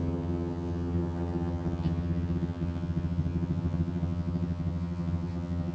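A motorcycle engine idling: a steady, fast, even pulsing that eases off slightly in loudness.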